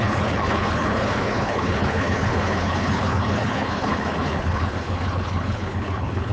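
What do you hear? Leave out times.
Two GE diesel-electric freight locomotives, an AC4400CW and an ES44C4, passing close by under power.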